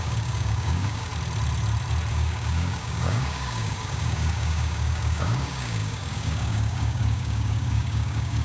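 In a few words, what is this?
car engine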